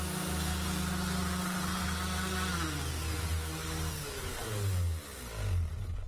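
Two Makita random orbital sanders, one corded and one cordless, running together on a plywood board with a steady hum. About two and a half seconds in, one is switched off and its whine falls in pitch as it spins down, while the other keeps running with a few uneven knocks near the end.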